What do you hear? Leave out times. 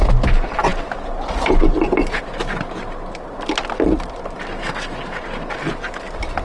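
Lime mortar being flicked by a gloved hand into the joints of a dry-stone wall and pressed in against the stones: irregular slaps, gritty scrapes and small clicks, with a few louder clusters.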